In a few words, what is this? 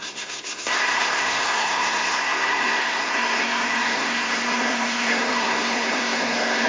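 rasp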